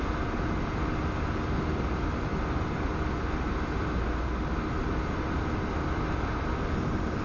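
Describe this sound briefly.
Motorcycle riding at a steady speed, its engine note held even throughout over a heavy low rumble.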